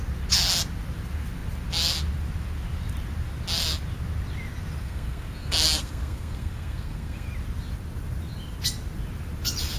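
Wild birds calling at a backyard feeding spot: a short, harsh call repeated four times about every two seconds, then once more near the end, with faint small chirps in between, over a steady low rumble.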